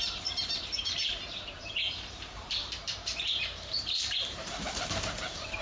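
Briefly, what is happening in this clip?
A mixed flock of small aviary birds chirping and twittering in quick clusters, with wing flapping.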